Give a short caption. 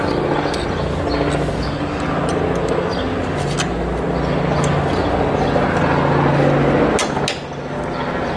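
A steady low mechanical hum, with a few sharp metal clicks as a brake-mount bolt is pulled out and refitted.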